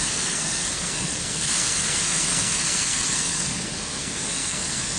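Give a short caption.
Steam hissing loudly and steadily from standing NSW steam locomotives 3526 and 3801. It gradually eases.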